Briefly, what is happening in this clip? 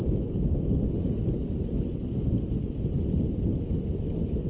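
Long rolling thunder from a lightning strike about 1 km away.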